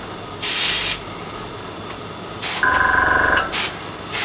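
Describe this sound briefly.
Short hisses from a dual-action airbrush as its trigger is pressed in quick dabs, about a dozen bursts of spraying.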